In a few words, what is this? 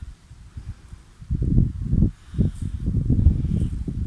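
microphone noise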